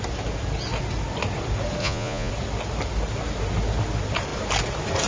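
Scattered soft clicks and smacks of someone chewing and eating, about six short ones over a low steady rumble.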